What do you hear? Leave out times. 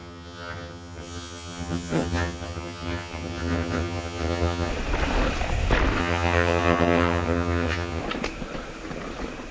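Mountain e-bike ridden fast over rough trail: tyres rumbling and crunching over dirt and roots, the bike rattling and jolting over bumps, with wind buffeting the microphone.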